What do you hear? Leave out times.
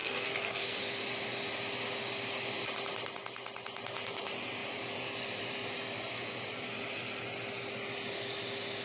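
Er:YAG ablative resurfacing laser system running with a steady whirring and a constant tone.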